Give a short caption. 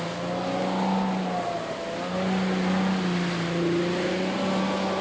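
Jetboat engine running at fairly steady revs, its pitch wavering a little.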